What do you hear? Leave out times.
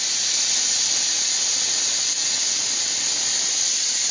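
A ladle knocking and scraping in a steel cooking pot of stew over a wood fire, with the food sizzling.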